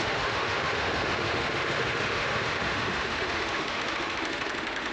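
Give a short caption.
Zetor 3011 tractor's diesel engine running steadily.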